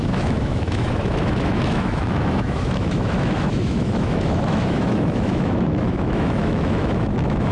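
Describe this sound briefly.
Freefall wind rushing over a skydiver's helmet-mounted camera, a loud steady roar of air.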